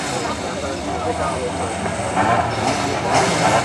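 Engines of a row of autocross race cars running together on the start grid, a steady mechanical din.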